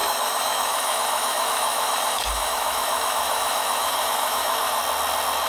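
Electric hydraulic pump of an RC model truck running steadily with a whine while the hydraulic outrigger legs retract and fold in. There is one brief knock about two seconds in.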